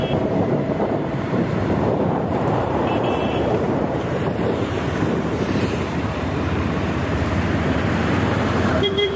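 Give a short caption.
Busy road traffic, with vehicle horns honking over it.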